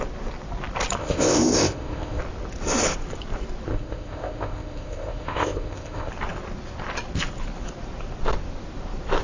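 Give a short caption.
Close-miked slurping and chewing of japchae, stir-fried glass noodles with vegetables, in short irregular wet bursts.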